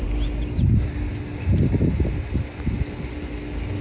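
Gusts of wind rumbling on the microphone, with a few faint bird chirps early on.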